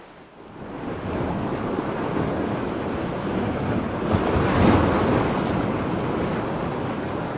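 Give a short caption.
Tropical ocean surf: waves breaking and washing up a beach, swelling and ebbing.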